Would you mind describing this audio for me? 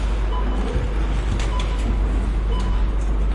UK Supermarket Ambience
This is a snippet from the full length recording of my weekly shopping trip. This audio is just the bit where I was standing in the queue waiting.
Zoom H1, Roland In-Ear Mics, no filtering.
shopping, field-recording, uk